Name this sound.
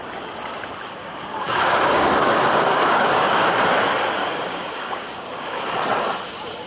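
ocean waves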